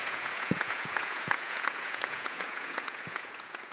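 Audience applauding, many hands clapping together; the applause dies away near the end.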